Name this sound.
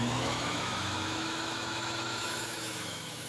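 miter saw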